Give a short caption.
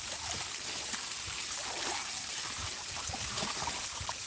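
Water splashing and dripping as wet, freshly dyed wool skeins are lifted and wrung out over a wheelbarrow of dye bath, over a steady hiss.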